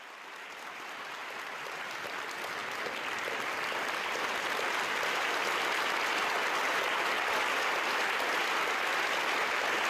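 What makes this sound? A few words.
crowd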